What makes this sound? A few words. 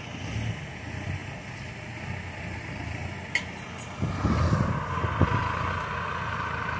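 tractor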